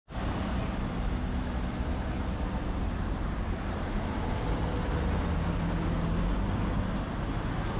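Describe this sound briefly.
City street traffic: cars driving past with steady road noise.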